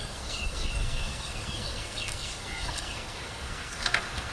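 Birds chirping in a run of quick, short, falling calls over a low rumble, with a single sharp knock of a knife on a wooden chopping board about four seconds in as limes are cut.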